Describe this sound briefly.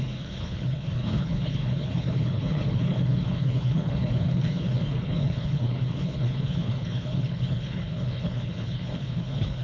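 Running noise of an NS Sprinter Light Train electric multiple unit under way, heard from inside the passenger cabin.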